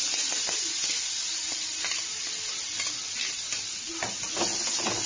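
Hot oil in an aluminium kadhai sizzling steadily as damp soaked poha is tipped in from a steel mesh strainer. A few short scrapes and knocks come from a spoon working the poha out of the strainer, several of them after about four seconds.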